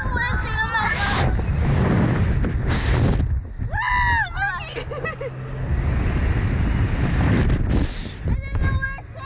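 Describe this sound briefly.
Riders screaming and laughing aboard a Slingshot reverse-bungee ride as it flings them into the air.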